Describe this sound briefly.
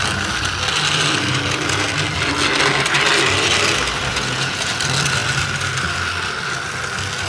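Battery-powered toy cars' small geared motors whirring steadily as the cars run along a plastic track.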